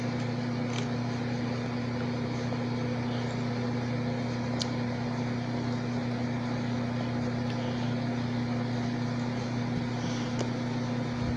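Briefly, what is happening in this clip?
Steady low electric hum from a mains-powered appliance, with a few faint small clicks as a phone is handled and worked on with a precision screwdriver.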